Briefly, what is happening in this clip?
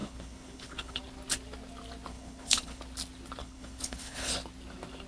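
Close-up chewing and biting of glazed chicken and a crisp lettuce leaf.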